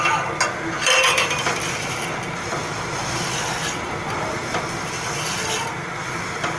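Dry coloured vermicelli sliding off a plate into a steel pot of boiling milk while a steel spoon stirs and scrapes in the pot, a steady rough rustling with a couple of sharp clinks about half a second and a second in.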